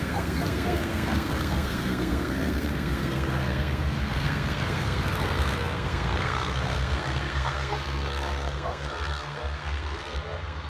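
A pack of racing motorcycles with engines revving hard through a bend, many overlapping engine notes rising and falling with throttle and gear changes. The sound fades as the pack moves away near the end.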